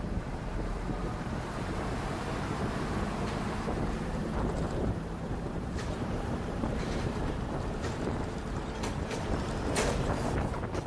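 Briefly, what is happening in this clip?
Wind buffeting the microphone over the engine and road noise of an open Beijing Jeep driving along a street.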